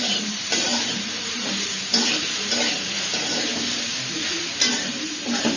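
Bitter gourd and carrot frying in a little oil in a pan, with a steady sizzle as a spatula stirs them, knocking against the pan every second or so.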